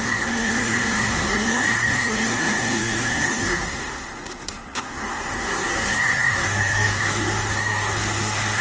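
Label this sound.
engine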